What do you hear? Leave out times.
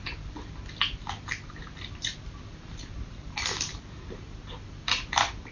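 Biting and chewing a hard-frozen ice cream bar.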